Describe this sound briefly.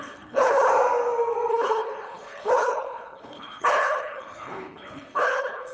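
Formosan mountain dog puppies yelping and crying, about a dozen pitched calls at irregular intervals.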